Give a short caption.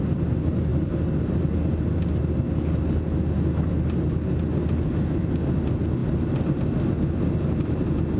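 Steady roar inside a jet airliner's cabin during the climb after takeoff: engine and airflow noise at climb power, with a faint steady hum running through it.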